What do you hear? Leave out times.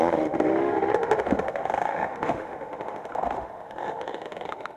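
Enduro dirt bike engine revving up and down under load, with scattered short knocks and rattles.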